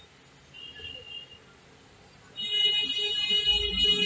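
A vehicle horn held in one long, steady, loud blast that starts a little past halfway through, with a low rumble beneath it toward the end.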